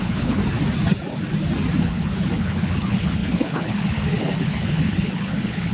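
Jet engines of a twin-engine wide-body airliner running at high power as it rolls down the runway: a steady low rumble with a hiss above it, dipping suddenly a little over half a second in.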